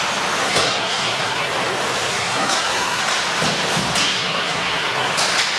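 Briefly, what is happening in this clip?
Ice hockey play on an indoor rink: a steady rushing hiss of skates on the ice, broken by a few sharp clacks of sticks and puck.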